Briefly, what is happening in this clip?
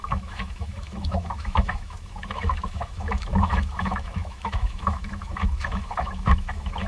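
A kayak being paddled across choppy water: water slapping and splashing irregularly against the hull and paddle, under a steady gusty rumble of wind on the microphone.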